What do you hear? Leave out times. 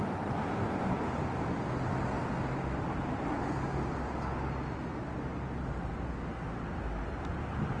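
Roadside traffic noise: a low steady engine rumble.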